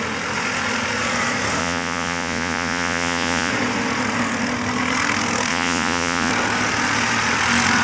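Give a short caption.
Several ATV (quad bike) engines running.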